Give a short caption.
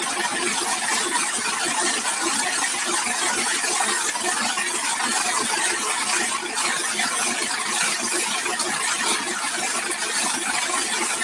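Mahindra Arjun 555 DI tractor's four-cylinder diesel engine running steadily while its rear wheel spins under a jet of water from a hose, with the steady hiss and splash of the spray.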